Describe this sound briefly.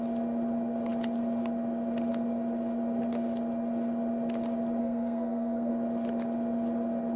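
Steady hum with two held tones, one low and one higher.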